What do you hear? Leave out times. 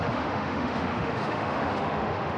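City street traffic: cars driving through an intersection over a steady road hiss.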